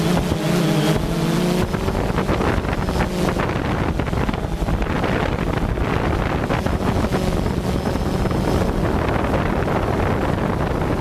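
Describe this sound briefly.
DJI Phantom 2 quadcopter's motors and propellers whining steadily as it hovers, picked up by the GoPro Hero 3 mounted on it: several close tones drifting slightly in pitch as the rotors adjust.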